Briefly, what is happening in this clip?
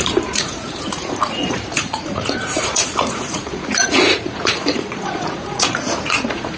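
Close-up eating sounds: chewing and lip-smacking on chicken and rice eaten by hand, with scattered short wet clicks.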